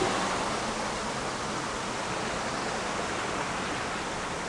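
Flowing water rushing steadily, an even hiss without breaks.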